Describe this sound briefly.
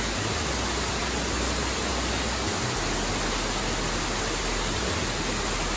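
Creek water pouring over a small waterfall, a steady, dense rush.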